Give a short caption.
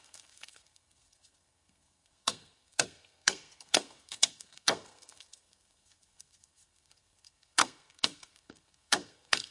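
Hatchet chopping into a wooden branch laid on a fallen log.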